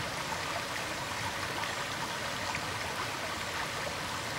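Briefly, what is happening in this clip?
Steady, even rushing of running water, like a stream, unchanging throughout.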